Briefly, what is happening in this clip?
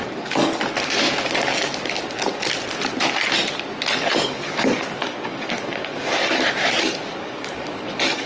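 Rummaging through product packaging: plastic crinkling and rustling with scattered clicks and sharp knocks of parts against the box and foam insert.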